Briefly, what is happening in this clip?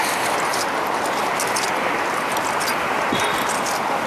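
Footsteps on pavement while walking across a street, with a few small clicks over a steady hiss of outdoor street noise.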